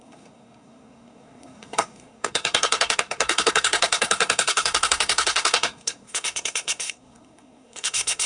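Rapid, even mechanical clicking, about twelve clicks a second, in three bursts: a long one of about three seconds, a short one, then another near the end.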